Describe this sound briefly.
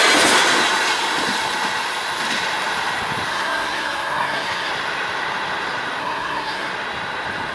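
Passenger train coaches passing close by at speed, their wheels running on the rails.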